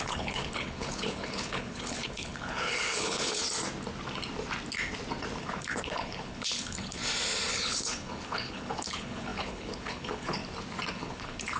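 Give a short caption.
Close-miked hand-eating sounds: fingers squishing and scooping rice soaked in gulai curry against a ceramic plate, with wet chewing and small clicks.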